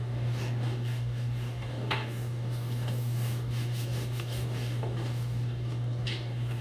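Dish towel rubbing over a bamboo cutting board as it is dried by hand, with a couple of light knocks, about two seconds in and again near the end, over a steady low hum.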